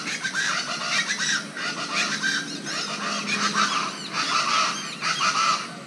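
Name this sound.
chachalaca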